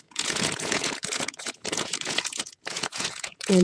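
Thin clear plastic bags crinkling in irregular bursts as wood-mounted rubber stamps are handled inside them.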